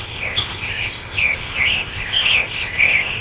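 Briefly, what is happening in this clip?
Small songbirds chirping and twittering: many short high chirps overlapping without a break.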